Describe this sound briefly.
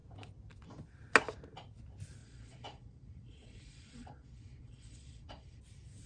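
Cotton swab rubbed across paper to lay down a fountain pen ink swatch: faint, scratchy brushing in short strokes.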